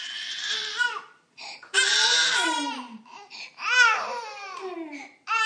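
Baby crying in angry, high-pitched wails, about four cries with short catches of breath between them: a baby's tantrum.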